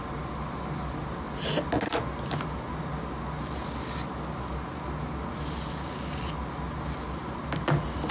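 Soft strokes of a bristle brush through slicked-back hair over a steady low room hum, broken by two short clusters of clicks and knocks, about two seconds in and near the end, as things are picked up and put down.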